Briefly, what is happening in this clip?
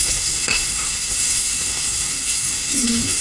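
Pork belly slices sizzling steadily on a hot grill pan, with occasional light clicks as chopsticks turn the pieces.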